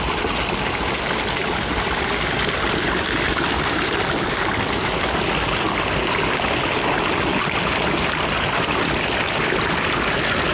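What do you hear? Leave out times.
Water draining out of a flooded rice paddy, running and trickling steadily between the rice plants.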